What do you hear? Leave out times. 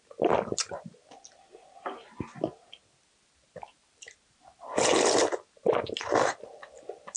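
Several loud slurps of broth with noodles and rice taken off a wooden spoon, with wet chewing between them.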